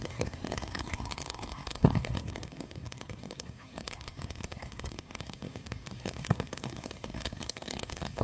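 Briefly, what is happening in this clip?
Ground fountain firework spraying sparks and crackling.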